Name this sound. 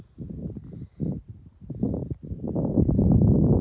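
cat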